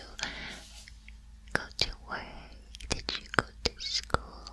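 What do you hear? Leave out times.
Soft whispering close to the microphone, with many small sharp clicks and rustles of fingers touching the microphone's ears.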